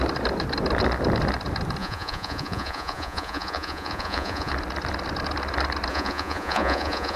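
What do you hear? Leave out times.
Riding noise from a 2020 Trek Dual Sport 4 bicycle on the move: wind rumbling on the microphone over a hiss of road noise, with scattered sharp clicks and knocks.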